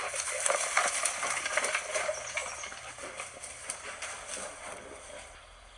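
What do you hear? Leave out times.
A recurve bow's shot.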